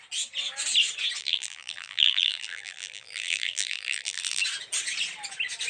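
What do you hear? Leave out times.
A flock of lutino and albino budgerigars chattering, with constant overlapping chirps and squawks.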